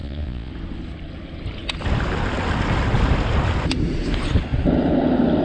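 Baitcasting rod and reel being cast and retrieved. There is a click about two seconds in, then a rushing whir, another click near four seconds, and then the reel being wound steadily near the end. Wind rumbles on the microphone throughout.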